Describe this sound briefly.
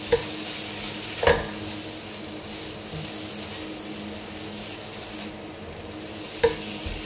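Beef cubes sizzling with spice paste and sweet soy sauce in a nonstick wok as they are stirred with a spatula.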